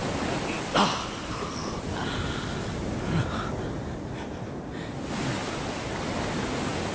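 Sea surf breaking and washing over shoreline rocks, a steady rushing noise, with a short sharp sound about half a second in.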